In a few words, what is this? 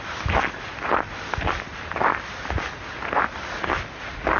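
footsteps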